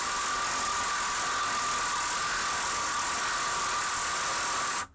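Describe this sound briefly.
Scattered clinks and knocks of bolts and tools being handled.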